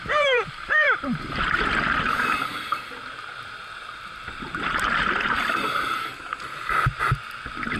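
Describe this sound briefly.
Scuba diver breathing underwater through a regulator.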